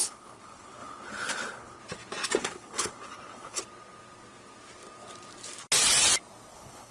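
Packaging being handled: a few light rustles, scrapes and small knocks during the first half. About five and a half seconds in, a sudden burst of loud, even hiss lasts about half a second and stops abruptly.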